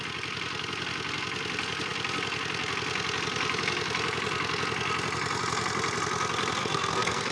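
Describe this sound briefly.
Single-cylinder diesel engine of a two-wheel power tiller running steadily under load while its rotary tiller works the soil.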